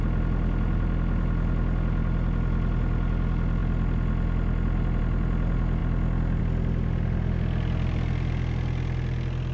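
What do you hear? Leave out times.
Diesel engine of a Thermo King SLX-200 trailer refrigeration unit running steadily at idle just after starting.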